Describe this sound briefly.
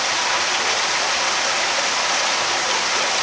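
Steady outdoor rushing noise, an even hiss with no breaks, with a few faint short high chirps over it.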